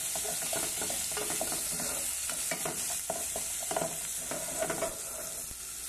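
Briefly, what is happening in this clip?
Minced garlic sizzling in hot oil in an aluminium pot, with a black plastic spatula scraping and stirring it around the pot's bottom in many short strokes.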